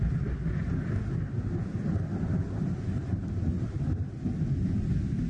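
Loud, steady deep rumble with a hiss over it, like rolling thunder.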